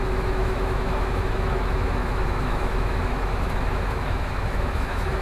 from Jiannan Road Station to Dazhi Station, Binaural recordings, Zoom H4n+ Soundman OKM II